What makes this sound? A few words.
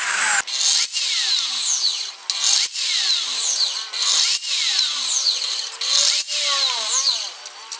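miter saw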